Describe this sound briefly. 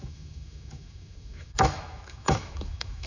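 Chopping blows of a blade into the ends of dead cedar poles, sharpening them to points.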